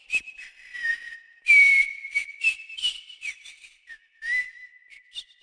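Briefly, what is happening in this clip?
A high whistling tone that holds and steps between a few pitches, with many short clicks scattered through it.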